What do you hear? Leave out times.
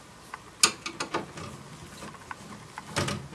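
Irregular clicks, taps and scrapes of a screwdriver working the back-panel screws of a CD player, mixed with rustling and rubbing handling noise as a sleeve brushes over the camera and its microphone.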